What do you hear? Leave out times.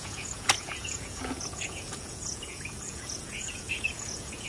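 Pondside ambience: insects chirping steadily in an even rhythm.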